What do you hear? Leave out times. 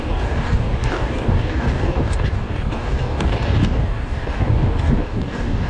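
Wind rushing over a mountain biker's camera microphone while riding at speed, with a few knocks and rattles from the bike over rough ground.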